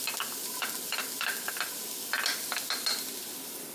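Irregular clicks and taps of a utensil against a small metal cup and a frying pan as chopped shallots are tipped into hot oil, over a faint sizzle of frying garlic.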